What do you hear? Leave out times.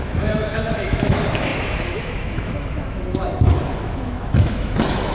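Indoor five-a-side football on a wooden sports-hall floor: the ball is kicked and bounces in a string of sharp thuds, and players shout now and then, all echoing in the large hall.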